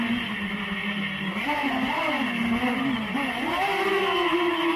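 FPV drone's motors and propellers whining, the pitch rising and falling with the throttle as it swoops, over a steady rushing hiss.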